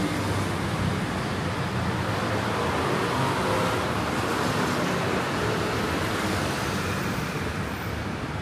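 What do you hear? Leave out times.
Road traffic on a wide city road running continuously.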